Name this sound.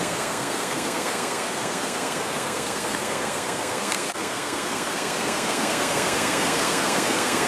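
river rapids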